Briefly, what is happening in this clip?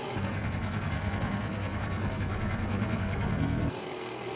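Bench grinder running with a stainless steel washer pressed against the spinning wheel, grinding the metal.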